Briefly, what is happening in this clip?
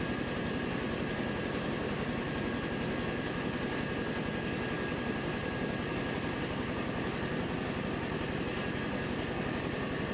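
Mobile rice mill running steadily as it hulls and polishes rice: a dense, even machine hiss with a steady high whine that holds unchanged.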